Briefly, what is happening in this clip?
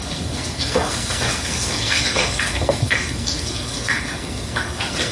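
Conch fritters frying in a wok of hot oil.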